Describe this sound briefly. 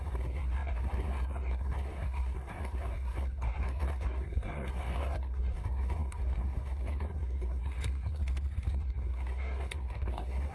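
Steady wind rumble buffeting the microphone of a camera moving along a road, with traffic and tyre noise underneath. It dips briefly a couple of times.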